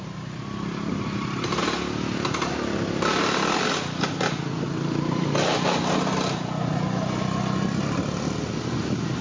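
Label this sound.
engine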